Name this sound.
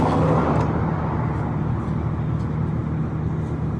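chainsaw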